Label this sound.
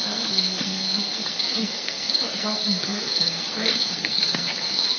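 bear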